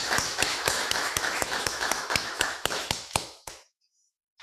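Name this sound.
applause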